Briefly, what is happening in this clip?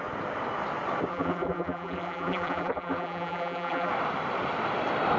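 Boeing 777-300ER's GE90 turbofan engines on final approach.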